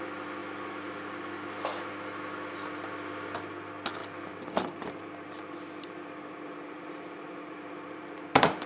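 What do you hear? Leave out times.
Microwave oven running with a steady hum while heating a bath bomb.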